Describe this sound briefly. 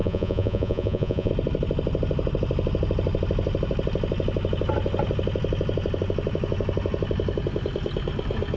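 Outboard motor of a small fishing boat running steadily, a fast, even putter with no change in speed.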